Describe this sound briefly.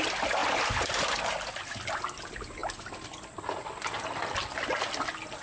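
Water splashing and sloshing in repeated surges as catfish thrash in a shallow concrete tank and a plastic basket scoops them out of the water.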